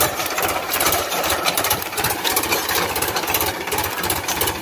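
Powertrac Euro 50 tractor's three-cylinder diesel engine running steadily while pulling a tine cultivator through the soil, with a fast, even clatter.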